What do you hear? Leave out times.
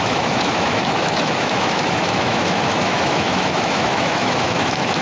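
Steady rain falling: an even, unchanging hiss.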